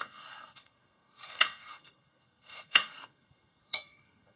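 Kitchen knife slicing through peeled apple on a wooden cutting board: three crisp cutting strokes, each ending in a knock of the blade on the board. Near the end comes a single sharp click with a short ringing tone.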